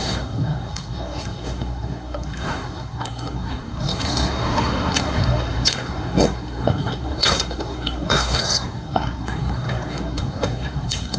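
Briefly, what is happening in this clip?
Close-up eating sounds: a person chewing mouthfuls of rice and soup, with sharp clicks of a metal spoon against the plate scattered throughout.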